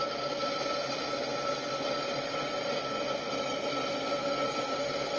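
Edge of a fused glass piece being ground against a wet, spinning diamond lap wheel: a steady, loud grinding noise with several steady high tones running through it.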